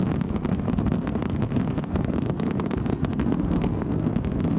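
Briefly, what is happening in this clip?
A large fireworks display going off as a continuous barrage: many overlapping booms and crackles with no pause.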